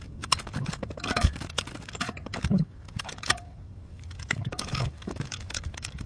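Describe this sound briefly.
Irregular metallic clinks and clicks of steel lug nuts and a socket wrench on the wheel studs of a bus's rear dual wheel, as the nuts are threaded on and snugged down.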